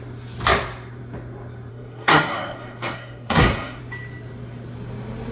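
Household clatter: four sharp knocks and bangs of the sort made by cupboards, doors or dishes, the loudest about three seconds in, over a steady low hum.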